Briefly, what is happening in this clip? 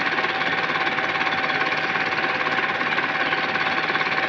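Home-movie film projector running steadily: an even mechanical whir with a constant tone through it.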